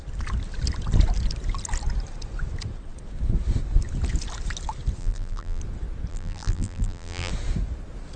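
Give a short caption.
Wind rumbling on the microphone, with scattered small splashes and rustles as a hand dips into shallow seawater.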